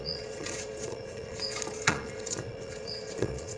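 Hands kneading a damp dough of soaked sago pearls and mashed potato in a steel bowl: faint squishing with a few soft knocks, over a steady hum.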